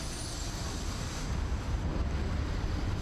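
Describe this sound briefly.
Steady city traffic noise heard from a moving bicycle, with a large truck close alongside and wind rumbling on the microphone; the hiss swells and eases a couple of times.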